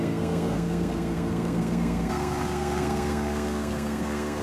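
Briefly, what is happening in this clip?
Starcraft 6x6 ATV's engine running as the machine is driven, heard from aboard, its pitch rising and falling with the throttle.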